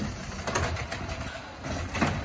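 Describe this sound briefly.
Natural-gas automated side-loader garbage truck at work: its engine runs with air-brake hisses and sharp clanks as the mechanical arm grabs curbside bins.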